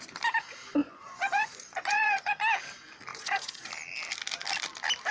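Scaly-breasted lorikeet calling: short rising-and-falling whistled notes, a quick run of them in the middle, mixed with a few sharp clicks.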